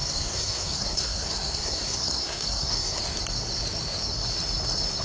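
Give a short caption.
Wood bonfire crackling, with scattered sharp pops, under a steady chorus of night insects such as crickets: one very high, evenly pulsing chirp and a lower, steadier trill.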